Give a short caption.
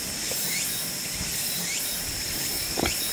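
Steady high-pitched insect buzz with many short chirps over it, and a few sharp clicks.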